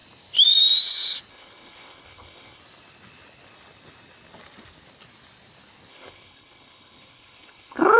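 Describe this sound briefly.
Crickets and other night insects trilling steadily, broken by loud high whistles.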